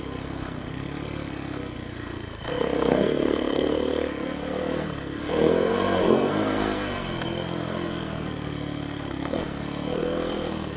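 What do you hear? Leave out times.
Yamaha YZ dirt bike engine being ridden, its pitch rising and falling again and again as the throttle is opened and closed, with several louder surges.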